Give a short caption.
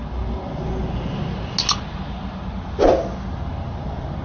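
Short sharp knocks and quick paired clicks at intervals over a faint steady hiss.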